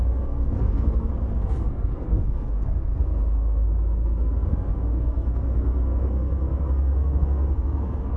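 Semi truck's engine and road noise heard from inside the cab while driving: a steady, low drone.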